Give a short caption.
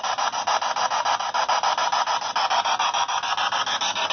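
Spirit box sweeping radio frequencies.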